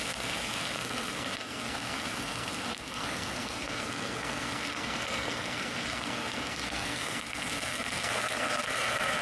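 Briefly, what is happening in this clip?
Pork belly sizzling in hot oil in a pot.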